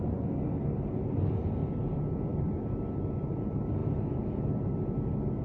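Steady low rumble and hum of a railway station concourse, with a faint steady whine that fades out about four and a half seconds in.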